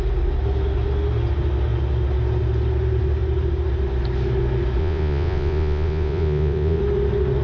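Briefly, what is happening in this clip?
Heavy-duty tow truck driving down the road while towing a log truck on its underlift: a steady low rumble of engine and tyres on the road, with a droning tone that drifts slightly up and down in pitch.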